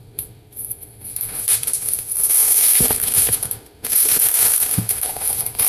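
Clear plastic bags crinkling as they are lifted and handled, in bursts starting about one and a half seconds in, with a couple of soft knocks.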